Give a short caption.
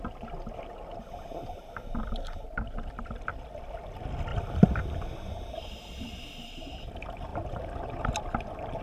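Scuba diver breathing underwater through a regulator.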